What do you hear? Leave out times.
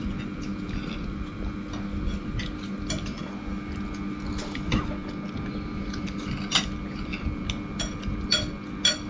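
Metal spoons clinking and scraping against ceramic rice bowls and plates in scattered light taps, over a steady low hum.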